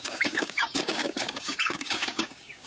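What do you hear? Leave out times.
Chicken clucking and squawking in short calls, over a crackling, rustling plastic tarp as it scuffles with a cat on it.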